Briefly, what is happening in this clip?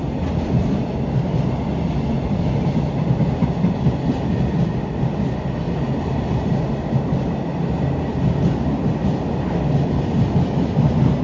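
Intermodal container freight train's wagons rolling past close by, a steady rumble of steel wheels on rail that carries on throughout, the later wagons running empty.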